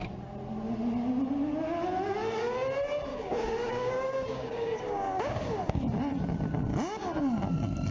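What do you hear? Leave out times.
Mazda 787B's four-rotor R26B rotary engine under throttle.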